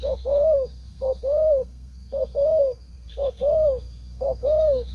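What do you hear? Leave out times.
Spotted doves cooing.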